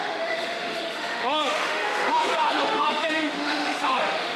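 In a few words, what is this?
crowd voices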